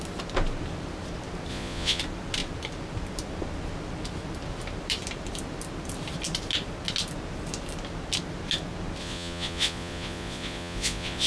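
Scattered light clicks and taps of a hard drive and its mounting bracket being handled and fitted together, at an irregular pace.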